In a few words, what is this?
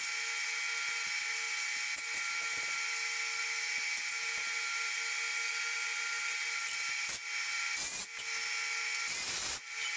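drill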